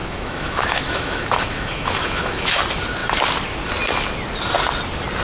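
Footsteps of a person walking down a dirt forest trail strewn with stones and dry leaves, a sharp step roughly every two-thirds of a second at a steady walking pace.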